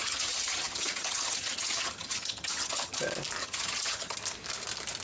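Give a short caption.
Bubble wrap and plastic packaging crinkling and rustling as it is handled and pulled out of a box, a dense irregular run of small crackles.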